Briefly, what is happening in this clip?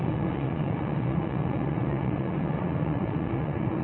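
Steady cabin noise of a Boeing 737-800 in flight: the even roar of its CFM56 turbofan engines and the air rushing past the fuselage, with faint steady whines running through it.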